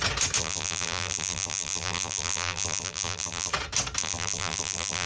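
Smith-Corona Galaxie Twelve manual portable typewriter being typed on: a quick, even run of typebar strikes, several a second, with no pauses.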